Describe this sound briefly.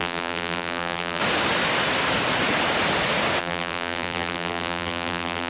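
Shiraito Falls: many thin streams of water spilling down a rock face into a pool, making a steady rush of falling water.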